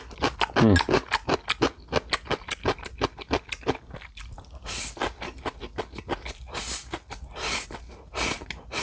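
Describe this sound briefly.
Close-up crunching and chewing of crisp yellow pickled radish (danmuji), in sharp irregular crunches.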